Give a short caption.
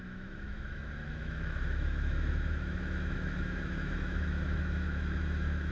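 Storch light aircraft's piston engine and propeller heard from inside the cockpit.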